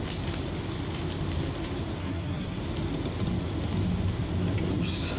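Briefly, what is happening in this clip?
Trading cards and foil pack wrappers handled on a table over a steady low room rumble.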